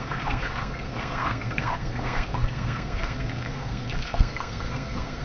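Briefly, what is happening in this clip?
Blended basil, spinach and chicken broth being strained through a sieve: liquid pouring and dripping through the mesh in an irregular patter.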